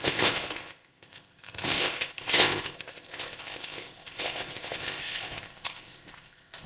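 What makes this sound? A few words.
plastic packaging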